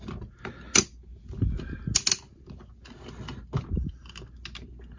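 Hard plastic parts of a robot action figure clicking and clacking as an arm is lined up by its clips and snapped onto the body, with handling rustle between; the sharpest clicks come about a second in and just past two seconds in.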